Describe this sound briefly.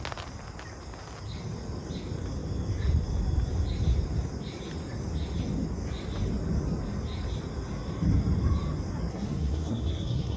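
Distant thunder rumbling low in slow swells.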